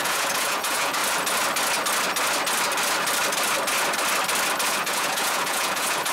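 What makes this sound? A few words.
power hammer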